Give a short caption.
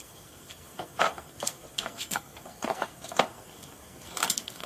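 Plastic compartments of a Trixie Poker Box 2 dog puzzle clicking and knocking as a Chihuahua noses and paws at them.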